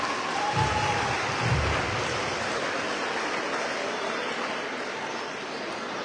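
An audience applauding steadily, with a couple of low thumps about one and two seconds in.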